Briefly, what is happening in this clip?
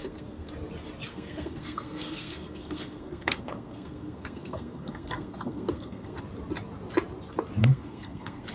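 Close-up mouth sounds of eating by hand: wet chewing, lip smacks and small clicks, scattered and irregular.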